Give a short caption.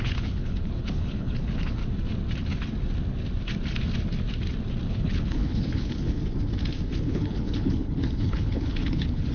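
Steady low wind rumble on the microphone and mountain bike tyres rolling over a packed unpaved trail, with frequent crackles as the tyres run over dry fallen leaves.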